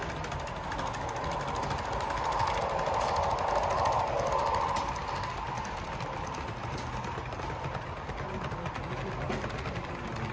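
HO-gauge model trains running on the layout's track: a steady rattling run with rapid fine clicks, swelling louder from about one and a half to four and a half seconds in.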